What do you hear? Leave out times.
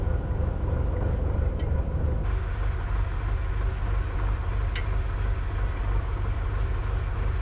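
Diesel engine of an excavator running steadily close by, with even firing pulses and a strong low rumble.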